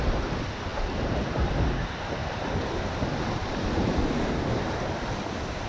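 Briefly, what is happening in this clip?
Steady rush of fast river water, with wind buffeting the microphone.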